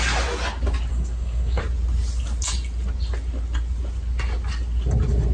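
Eating sounds: chewing, and a plastic fork clicking and scraping against a plastic takeout container, with one sharp click about two and a half seconds in, over a steady low hum. A faint steady tone joins near the end.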